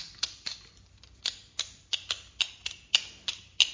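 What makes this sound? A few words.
peeler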